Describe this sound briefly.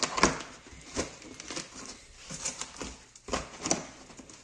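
Irregular light taps, knocks and rustles of cardboard and plastic as pizza slices are handled in a cardboard pizza box and packed into a black plastic food container.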